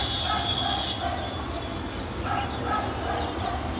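A bird calling faintly in the background: two short runs of repeated notes, one about half a second in and one from about two and a half seconds.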